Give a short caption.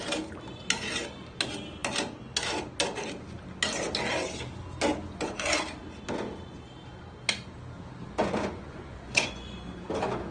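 Flat metal spatula scraping and stirring against the sides and bottom of an aluminium pot of curry, in irregular strokes. There are a few sharp metal clinks.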